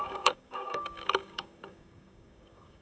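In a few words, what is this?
rifle handling noise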